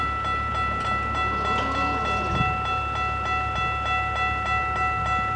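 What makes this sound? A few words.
crossing bell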